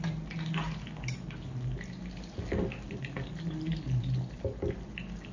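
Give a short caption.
A metal ladle and spoon clinking and scraping against a non-stick frying pan as chicken and potato pieces are turned over, in irregular sharp clicks, over a faint sizzle of frying.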